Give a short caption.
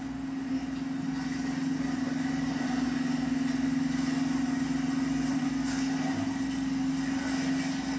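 Engine of an outrigger fishing boat running steadily, heard through a television's speaker as an even hum.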